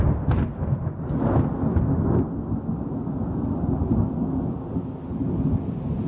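Close thunder rolling loudly. Sharp crackles in the first two seconds or so give way to a long, steady, deep rumble.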